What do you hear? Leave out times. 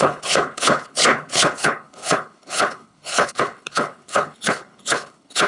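Chef's knife slicing onion and potato into thin strips on a wooden cutting board, each cut ending in a knock of the blade on the board.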